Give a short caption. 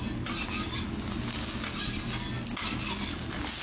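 Eggs sizzling on a steel teppanyaki griddle while a metal spatula scrapes and chops them against the plate in quick clicking strokes.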